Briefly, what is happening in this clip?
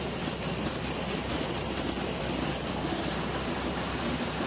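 Chain-and-flight corn elevator running, its chain and paddles clattering steadily as it carries ear corn up into the crib, with a tractor engine running under it.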